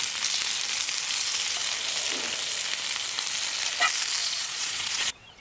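Meat frying in a skillet over campfire coals: a steady sizzle with small pops and crackles, one louder pop about four seconds in, cutting off suddenly near the end.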